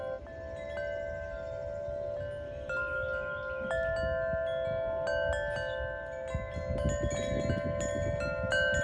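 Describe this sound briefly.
Wind chimes ringing.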